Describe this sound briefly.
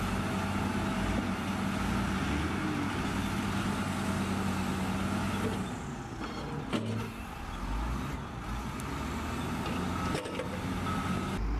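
Heavy diesel engines of a DISD SD300N wheel loader and a dump truck running, the engine note rising and falling as the revs change.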